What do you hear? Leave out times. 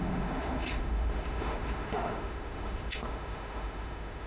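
Circlip pliers working a large steel circlip off a BMW ignition trigger housing: a few faint metal clicks.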